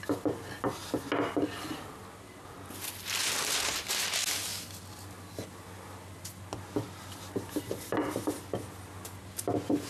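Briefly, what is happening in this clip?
Wooden rolling pin knocking and rolling on a wooden bench as dough balls are flattened into bread rolls, in several clusters of light knocks.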